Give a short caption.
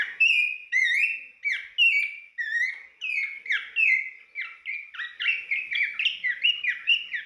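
Pelanduk semak (Horsfield's babbler) singing persistently.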